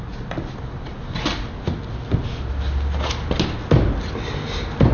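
Knocks and clunks of wooden lumber pieces being handled and set down, a series of separate sharp knocks with the loudest about four and five seconds in, and a brief low hum near the middle.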